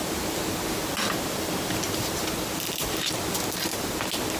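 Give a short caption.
Metal spoon scraping cream cheese onto a crusty toasted baguette slice, heard as faint, scattered scratchy clicks.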